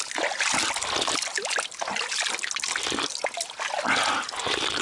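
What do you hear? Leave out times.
Footsteps splashing and crunching over the stones of a shallow stream, with water trickling over the rocks and uneven scuffs and knocks.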